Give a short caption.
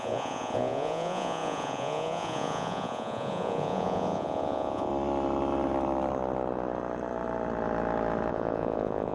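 Two-stroke chainsaw running steadily.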